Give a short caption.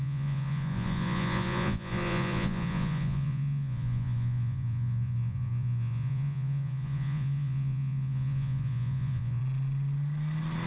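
2008 Suzuki Hayabusa's inline-four engine running under a rider, its note dipping and climbing with the throttle.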